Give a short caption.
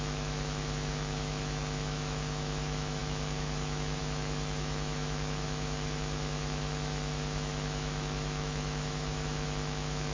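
Steady electrical mains hum, a low buzz with several even overtones, over a layer of hiss.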